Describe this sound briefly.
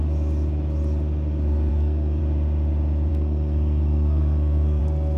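An excavator's diesel engine running steadily under work.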